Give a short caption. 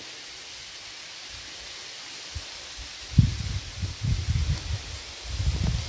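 Outdoor ambience with a steady hiss.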